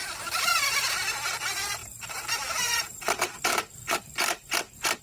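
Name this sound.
impact driver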